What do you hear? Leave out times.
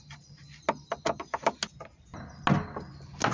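Charcoal, broken clay and bricks of a forge being pulled apart by hand.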